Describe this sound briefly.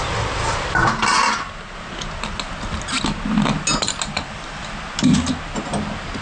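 Metal dishes, cups and pots clinking and clattering as they are handled and set down, with some clinks ringing briefly.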